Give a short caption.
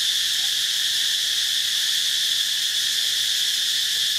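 Steady, high-pitched drone of an insect chorus, even and unbroken throughout.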